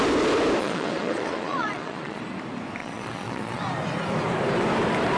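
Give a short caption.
Blue Angels F/A-18 Hornet jets passing low overhead on landing approach, one after another.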